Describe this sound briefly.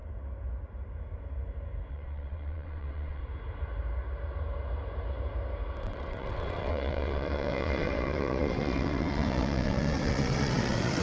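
Jet noise from the Boeing C-17A Globemaster III's four Pratt & Whitney F117 turbofan engines at takeoff power, growing steadily louder and brighter as the climbing aircraft approaches.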